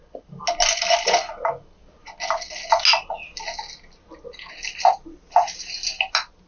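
Soaked urad dal pushed with a spoon from a glass bowl into an empty stainless-steel mixer-grinder jar. The wet lentils patter onto the steel in short bursts, with a few sharp clicks of the spoon and bowl.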